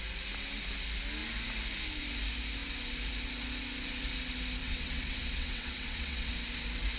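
Snowmobile engine running at trail speed, heard from on board the moving sled; its pitch rises about one and a half seconds in, then holds steady over a constant high whine and a low rumble.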